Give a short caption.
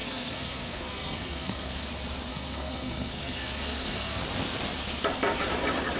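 Meat medallions searing in hot oil in a frying pan on a gas range.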